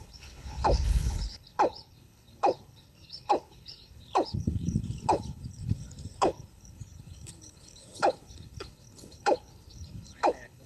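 Watercock calling: one short downward-sweeping note repeated about once a second. A steady high insect trill sounds behind it.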